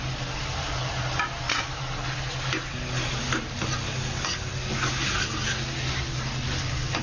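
Freshly added chopped tomatoes sizzling in hot oil in a steel kadhai, stirred with a steel ladle that scrapes and clinks against the pan several times.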